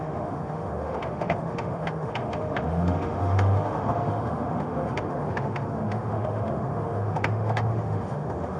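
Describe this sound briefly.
Steady low background rumble with scattered, irregular light clicks.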